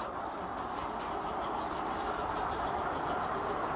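Count Louis, a 1924 Bassett-Lowke 4-4-2 Atlantic miniature steam locomotive, running along its track hauling passenger cars: a steady rushing noise that grows gradually louder as it nears.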